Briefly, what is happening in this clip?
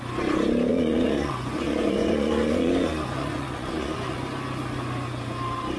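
KTM 500 EXC single-cylinder four-stroke enduro bike being ridden.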